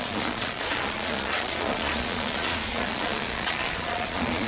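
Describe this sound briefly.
Brush scrubbing air-conditioner parts.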